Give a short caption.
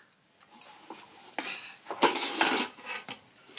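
Aluminium saucepan and stainless steel trays clattering and knocking together as the cooked food is covered, in several separate bursts.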